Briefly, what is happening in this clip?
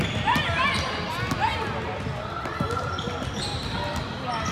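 Gym sounds during a basketball game.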